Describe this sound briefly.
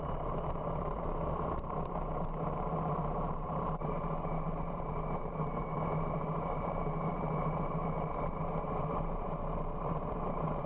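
Harley-Davidson Softail Heritage's V-twin engine running steadily on the move, with wind and road noise over it.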